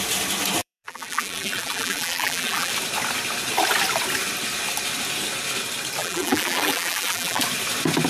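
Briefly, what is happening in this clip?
Running water splashing over a raw beef head as it is rinsed by hand.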